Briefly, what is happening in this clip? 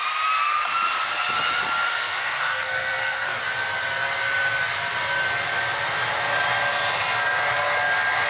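Boeing 757's twin jet engines spooling up on the takeoff roll.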